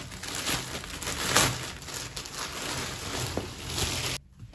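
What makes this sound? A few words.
fabric handling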